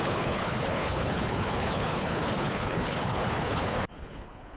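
Steady, loud rush of running water, even and unbroken, that cuts off abruptly about four seconds in.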